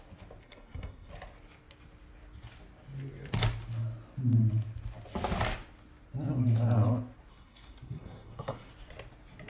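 Clicks and clacks of plastic and metal as an Apple Extended Keyboard II's case is handled and pried apart by hand, with two sharper snaps about three and five seconds in. Short low vocal sounds from the man working come in between, the loudest around six seconds in.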